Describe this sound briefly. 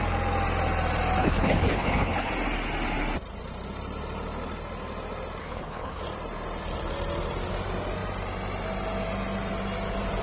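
Massey Ferguson tractor's diesel engine running hard under heavy load, pulling a heaped soil trolley so that the front wheels lift, growing steadily louder.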